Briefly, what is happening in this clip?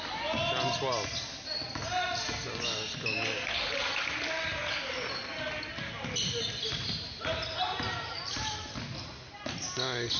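Basketball game on a hardwood court: a basketball bouncing, several short high squeaks, and voices of players and onlookers calling out in a large gym.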